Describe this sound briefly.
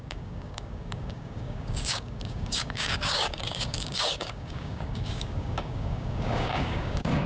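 Paper wrapper tearing and scraping as it is peeled off a cardboard tube of refrigerated biscuits.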